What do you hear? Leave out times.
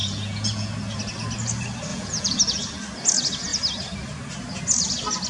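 A chorus of birds chirping and twittering.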